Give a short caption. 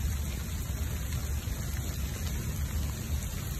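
Wood bonfire burning in a freezing-rain storm: a steady hiss of rain and flames, with a low rumble underneath.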